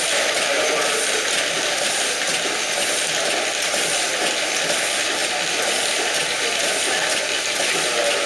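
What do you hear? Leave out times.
Horizontal stationary steam engine running, steam hissing steadily from around its cylinder, with a faint regular beat from the engine's strokes.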